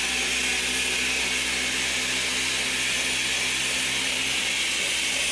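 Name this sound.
blender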